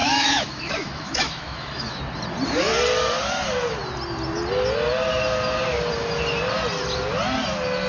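A 4S freestyle FPV quadcopter's brushless motors and propellers whining in flight, the pitch rising and falling with throttle over a rush of air, with a brief sharp click about a second in.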